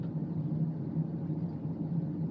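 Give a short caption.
Steady low hum of room ventilation, with no other sound standing out.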